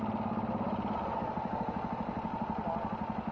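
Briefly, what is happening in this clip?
Motorcycle engine running steadily at low revs, with an even firing beat.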